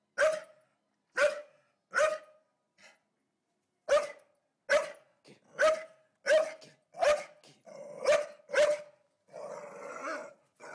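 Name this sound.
dog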